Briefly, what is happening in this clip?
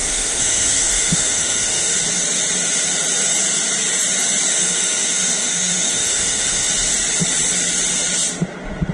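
DeVilbiss GTI Pro Lite HVLP spray gun hissing as it sprays white direct-gloss topcoat.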